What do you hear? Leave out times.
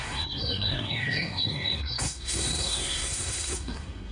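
Small birds chirping and calling repeatedly in the background, short rising and falling notes.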